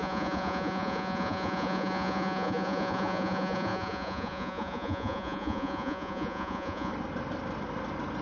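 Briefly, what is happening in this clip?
Diesel engine of a Caterpillar 955L track loader running steadily as the machine crawls.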